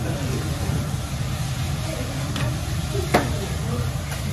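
Hot oil sizzling on a steel teppanyaki griddle as a thick slice of onion is laid on it, with sharp clicks of metal tools against the plate, the loudest a little over three seconds in. A steady low hum runs underneath.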